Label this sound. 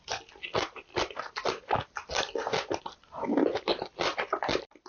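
noodle slurping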